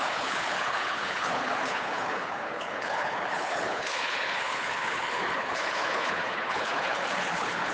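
Ice hockey play in an echoing rink: a steady wash of skating and arena noise, broken by a few sharp knocks of sticks and puck.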